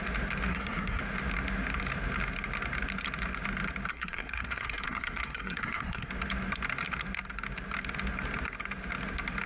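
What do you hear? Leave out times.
Triumph Tiger 955i motorcycle's three-cylinder engine running steadily on the move, under a rush of riding noise and a constant crackle of gravel under the tyres.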